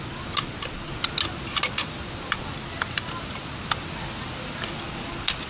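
Scattered light metallic clicks and taps as the brake pads are worked off the rear brake caliper of a Mk5 VW GTI, with one sharper click about five and a half seconds in.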